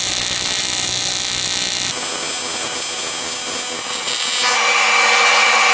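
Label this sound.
welding arc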